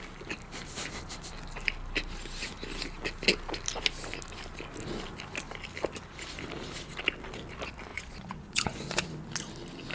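A person chewing sauced boneless fried chicken with mouth closed, close to the microphone, making irregular small clicks throughout.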